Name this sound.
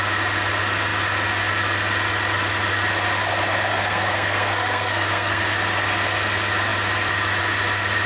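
lathe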